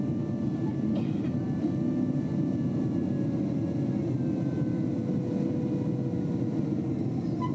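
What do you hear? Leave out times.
Boeing 767 cabin noise during the climb after takeoff, heard from a window seat behind the wing: a steady roar of the jet engines and airflow, with faint whining tones drifting slowly in pitch above it.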